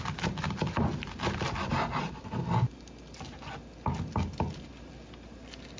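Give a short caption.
A chef's knife cutting enoki mushrooms and garlic chives on a wooden cutting board. It comes in several bouts of slicing strokes, with a few sharp knocks of the blade on the board, and rustling as the mushrooms are handled and pulled apart.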